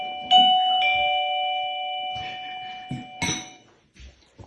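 Doorbell chime sounding a two-note ding-dong about half a second in, both notes ringing on for about three seconds. A short knock near the end.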